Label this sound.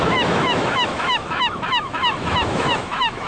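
bird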